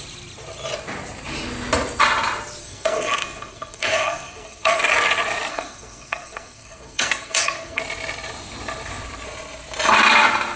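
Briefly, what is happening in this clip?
A steel spoon scraping and clinking against a frying pan as ghee-roasted almonds are scooped out onto a steel plate, in irregular clinks and scrapes, with a faint sizzle of the hot ghee underneath.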